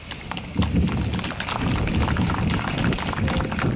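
Wind buffeting the microphone: a heavy, uneven low rush that strengthens about a second in, with scattered crackles.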